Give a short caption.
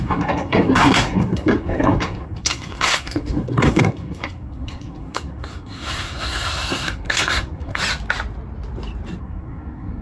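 Cordless DeWalt drill pre-drilling pilot holes in a 2x4 block.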